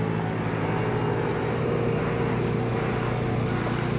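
Small utility vehicle's engine running steadily as it drives past close by and pulls away, a low even hum with a faint tone above it that thins out near the end.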